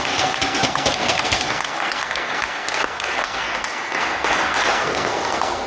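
Clapping and applause from a small group of spectators and players, a dense patter of hand claps that thins out and fades near the end. The applause greets the end of a table tennis doubles match.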